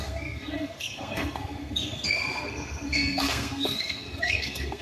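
Doubles badminton rally: rackets striking the shuttlecock with sharp smacks, the loudest a little past the middle, and court shoes squeaking on the mat in short high chirps from about two seconds in.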